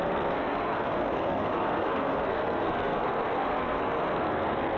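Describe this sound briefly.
Steady, loud rush of motor, propeller and airflow noise from a 1400 mm radio-controlled L-4 Grasshopper model in flight, heard up close from a camera riding on the plane.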